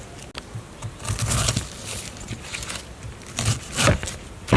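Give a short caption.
Kitchen knife cutting and paring the skin off a pineapple on a wooden chopping block: a run of sharp cuts and rasping slicing strokes, the first with a short ringing knock.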